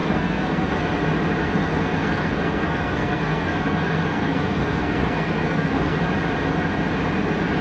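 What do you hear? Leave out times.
Potatoes deep-frying in a large built-in fryer of hot oil: a loud, steady, unbroken sizzle and bubbling.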